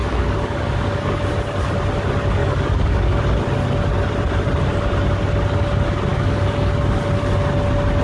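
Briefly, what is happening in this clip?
Steady low mechanical rumble.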